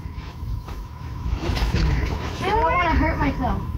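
A faint, brief voice-like call about three seconds in, its pitch rising and then falling, over low rumbling handling noise.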